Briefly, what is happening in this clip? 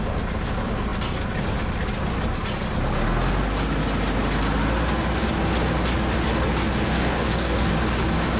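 Massey Ferguson 178 tractor's diesel engine running steadily at baling speed, about 1700 rpm, driving a New Holland 317 square hay baler through the PTO, with a steady mechanical clatter from the baler.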